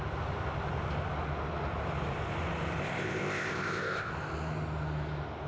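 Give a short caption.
Steady engine drone from airport fire trucks pumping their water cannons, under an even hiss of the spraying water.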